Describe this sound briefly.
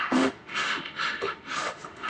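Bubba Blade fillet knife slicing a white bass along its backbone on a plastic cooler lid.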